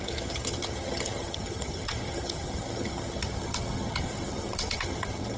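Light, irregular clicks and taps as the flat pieces of a collapsible wig stand are handled and locked together and its small ring piece is fitted on. About ten sharp clicks, more of them in the second half.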